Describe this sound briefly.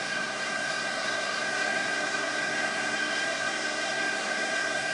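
CNC lathe spindle speeding up.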